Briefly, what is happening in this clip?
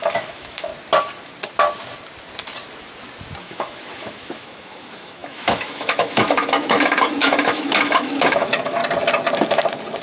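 Charcoal forge fire crackling.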